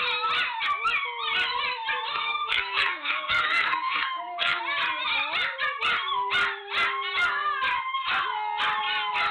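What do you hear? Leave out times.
Two chihuahuas howling together in high, wavering, overlapping cries broken by short yips.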